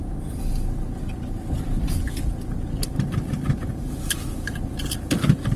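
Car running at low speed, heard from inside the cabin as a steady low engine and road rumble, with scattered light clicks and a few heavier thumps about five and a half seconds in.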